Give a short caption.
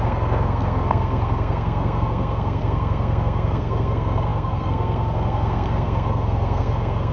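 A motor vehicle passing by, over a steady low hum.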